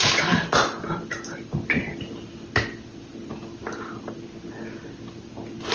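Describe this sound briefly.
Hands and sleeves rustling in irregular bursts, with a few sharp slaps or clicks, as a person signs in ASL close to the microphone.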